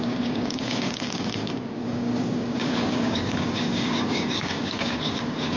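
A wire whisk stirring a thin milk-and-egg mixture in a ceramic bowl: faint, quick scraping and ticking of the wires against the bowl, over a faint steady hum.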